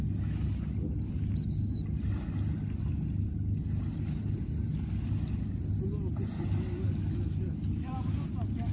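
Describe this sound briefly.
A boat engine drones steadily and low with a constant hum, over small waves washing on a pebble shore.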